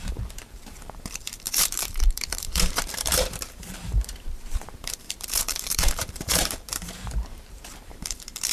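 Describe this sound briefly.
Foil wrappers of 2016 Panini Contenders Football card packs being torn open one after another and crinkled.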